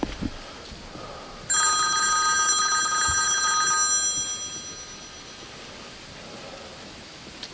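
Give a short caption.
Mobile phone ringtone ringing for an incoming call.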